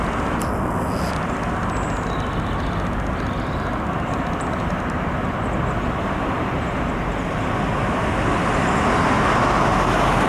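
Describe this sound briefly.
Class 37 diesel locomotives with English Electric V12 engines hauling a test train past.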